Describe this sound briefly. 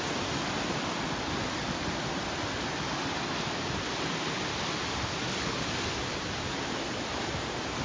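Sea surf breaking and washing over a rocky shoreline.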